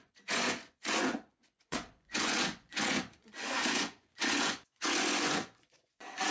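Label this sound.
cordless drill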